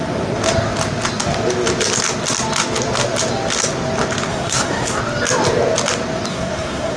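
MF3RS stickerless 3x3 speedcube being turned fast during a solve: a quick, irregular run of light plastic clicks as the layers snap round, which stops near the end.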